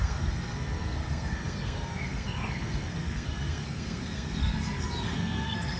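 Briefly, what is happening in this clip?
Many birds calling outdoors: scattered short high chirps and quick downward-sliding whistles from several birds, over a steady low rumble.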